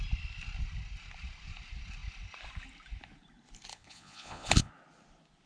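Baitcasting rod and reel being handled and cast from an inflatable raft. Low rumbling knocks come from movement in the raft, then light ticks and one loud, sharp click about three-quarters of the way in.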